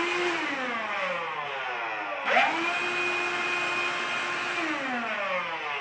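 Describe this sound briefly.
CLEANmaxx cordless cyclone handheld vacuum, fitted with its small upholstery nozzle, switched on in short bursts.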